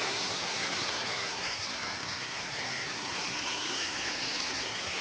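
Fast-flowing creek running over rocks: a steady rush of foaming whitewater.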